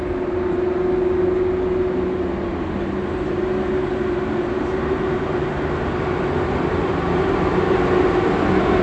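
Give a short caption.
EP07 electric locomotive pulling a long passenger train away from a station, with a steady hum over the rumble of wheels on rails.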